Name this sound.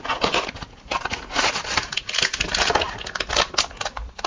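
rustling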